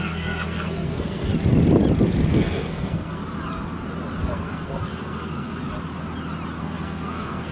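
Birds calling over a steady low engine hum, the calls loudest about one and a half seconds in.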